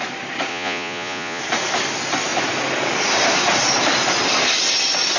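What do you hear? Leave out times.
A level-crossing warning signal sounds as an alternating two-tone alarm, fading as a diesel locomotive approaches.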